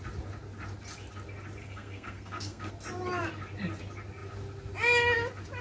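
A cat meowing: a short, falling call about two and a half seconds in, then a louder, longer meow near the end.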